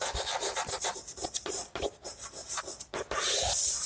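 Chalk scratching on a blackboard as a word is written in short strokes, with one longer, louder continuous stroke near the end.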